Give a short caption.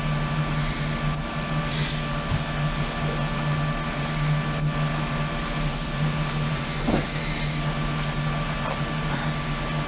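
Steady hiss and electrical hum of an interview tape recording.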